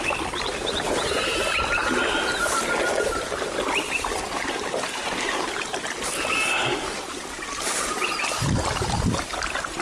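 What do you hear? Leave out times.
Water lapping against a small boat's hull, with birds calling now and then. A few dull thumps stand out.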